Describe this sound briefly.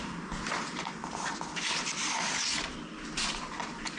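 Paper pages of a paperback book being turned and flipped by hand: irregular rustles and flicks of paper, with a quicker cluster of page flicks late on.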